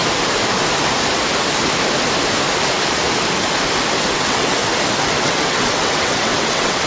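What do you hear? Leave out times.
Fast mountain river rushing, a steady, unbroken rush of water.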